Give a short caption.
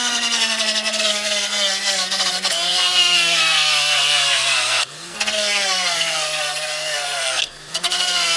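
A corded handheld grinder with an abrasive disc grinds a steel wrench held in a vise. The motor's hum runs with a bright grinding hiss.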